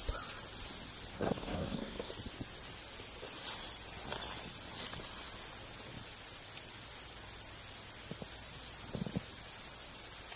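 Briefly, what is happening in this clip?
Steady, high-pitched chorus of insects trilling together.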